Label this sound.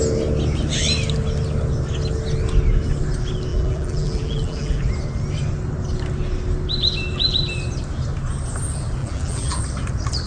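boat engine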